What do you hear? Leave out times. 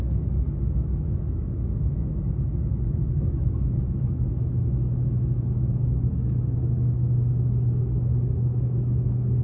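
Cabin noise inside a Boeing 787-9 airliner during takeoff: a loud, steady engine drone over a low rumble.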